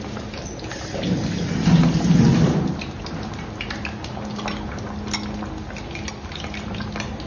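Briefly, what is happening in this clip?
Metal spoon clinking against ceramic bowls and a mug while a vinegar dipping sauce is mixed, with scattered sharp clinks.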